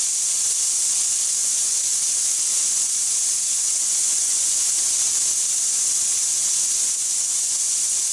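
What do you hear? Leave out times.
Chicken pieces frying in a deep frying pan, giving a loud, steady high sizzle.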